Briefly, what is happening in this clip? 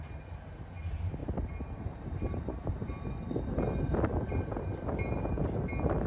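Freight train rolling on steel rails.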